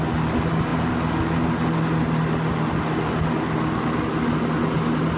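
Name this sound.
box fan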